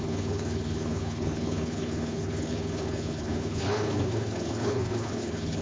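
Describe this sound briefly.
Honda CB750 SOHC four-cylinder engine idling steadily while its carburettors are being synchronised.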